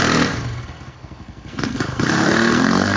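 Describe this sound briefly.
Freshly rebuilt Polaris RZR 170's small single-cylinder four-stroke engine running as the buggy is driven, revs rising and falling with the throttle.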